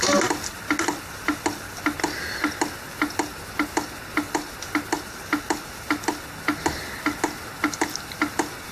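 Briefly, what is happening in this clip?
OI Analytical 9310 online cyanide analyser running mid-cycle.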